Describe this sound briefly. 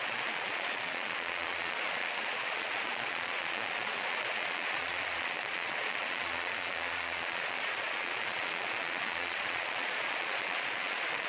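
Steady rain falling on leaves, grass and the surface of a small garden pond, an even hiss without a break.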